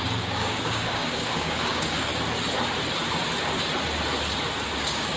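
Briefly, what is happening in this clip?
Street traffic.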